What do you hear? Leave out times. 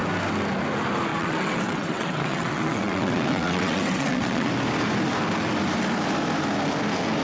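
A field of hobby stock race cars running hard around an oval track, engines at high revs.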